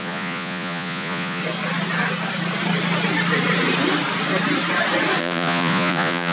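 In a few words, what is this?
motor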